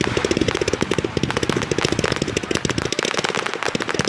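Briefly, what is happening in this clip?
Class C consumer fireworks going off in quick succession: a dense, continuous string of pops and bangs as shells launch and burst.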